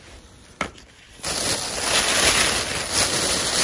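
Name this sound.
plastic bag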